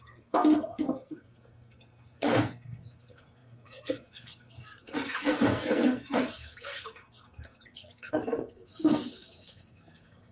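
Liquid splashing in a stainless steel wok of coconut milk and fish, broken by a few sharp metal knocks. A metal lid clanks down onto the pan about eight and a half seconds in.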